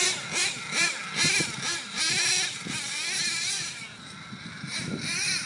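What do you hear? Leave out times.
Twin nitro engines of an HPI Savage TwinZilla RC truck running hard, revving up and down as the truck drives around.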